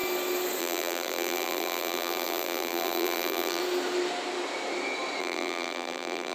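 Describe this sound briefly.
JR West 115 series four-car electric multiple unit rolling past on a shunting move, its steel wheels squealing on the rails. Several high, steady squeal tones come and go over a continuous running noise.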